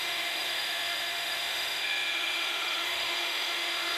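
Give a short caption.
DeWalt plunge router running at full speed with a steady high whine, guided freehand through oak to cut the letterbox recess.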